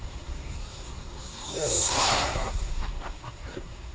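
A whoosh of air that swells and fades about two seconds in, with a high whistle falling in pitch: an ABm F4 'Orca' 2.9 m RC glider's airframe cutting through the air at speed as it passes.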